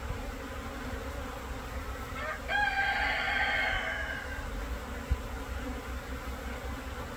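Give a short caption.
Steady buzzing of a crowd of native Korean honeybees (Asian honeybees) at the hive entrance during swarming.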